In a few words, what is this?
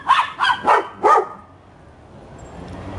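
dog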